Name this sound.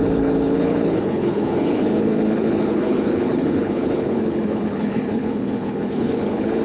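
traffic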